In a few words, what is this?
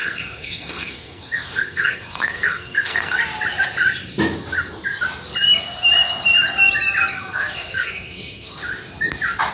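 cuckoo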